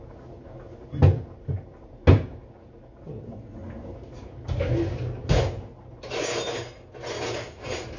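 Kitchen cupboard doors knocking shut twice, about a second apart, then several seconds of rattling and scraping as a drawer is opened and its contents handled.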